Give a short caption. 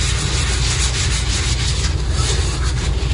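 Steel wool scrubbing back and forth over the wet, hard epoxy coat of a tumbler, a steady rubbing with a few short breaks. The scrubbing wears down the glossy finish to a matte one.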